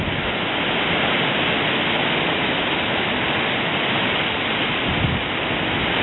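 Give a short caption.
Heavy rain and strong wind of a post-tropical storm: a steady dense hiss with irregular low gusts buffeting the microphone.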